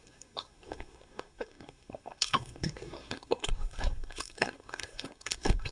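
Close-miked chewing and crunching of a mouthful of chalk, wet and crackly. Sparse at first, it grows dense about two seconds in, with two louder, deeper bursts near the middle and just before the end.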